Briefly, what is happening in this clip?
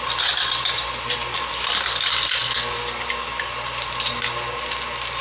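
Plastic lure packaging being handled and opened.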